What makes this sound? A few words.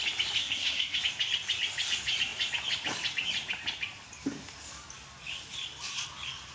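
bird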